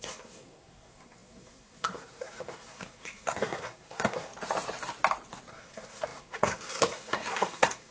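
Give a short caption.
Irregular clicks, knocks and light rustles of things being handled, in a small room.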